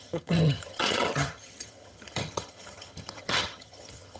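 A cardboard box being opened with scissors: the packing tape is cut and the flaps are pulled open with cardboard rustling, among several sharp knocks on the tabletop, the loudest about three and a half seconds in.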